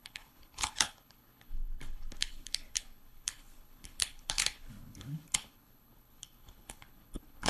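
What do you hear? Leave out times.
Stiff clear-plastic blister pack being sliced open with a folding pocket knife and pried apart by hand: an irregular run of sharp clicks, snaps and crackles from the plastic.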